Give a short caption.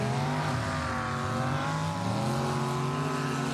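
Off-road truck engines, a Ford Bronco's among them, revving hard. The pitch climbs and drops again and again.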